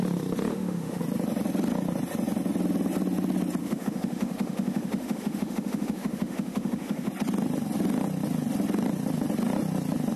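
Suzuki Thunder's single-cylinder four-stroke engine running at idle with a fast, even exhaust pulse, through a muffler whose worn rear baffle has been replaced by a perforated stainless-steel plate, giving a soft, not noisy note. A rev falls away just at the start.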